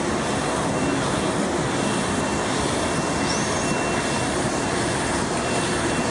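Small cigarette making machine running at production speed: a steady, dense mechanical whir with a thin high whine over it, and a brief small chirp about halfway through.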